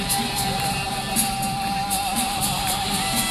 Liberty Square, Taipei - Taiwanese singer
Opposed to nuclear power plant construction, Sony PCM D50 + Soundman OKM II
台北市 (Taipei City), 中華民國